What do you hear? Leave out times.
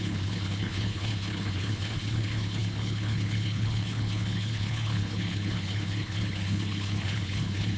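BMW K1200 GT's inline-four engine running on a workshop lift.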